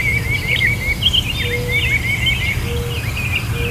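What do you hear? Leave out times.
Many small birds chirping in a dense chorus, short quick calls overlapping all the way through, over a steady low background rumble.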